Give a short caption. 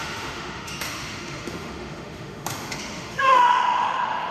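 Badminton rackets striking a shuttlecock during a doubles rally.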